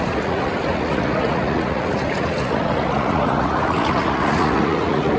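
Fast river current rushing over rocks along the bank, a steady, even noise.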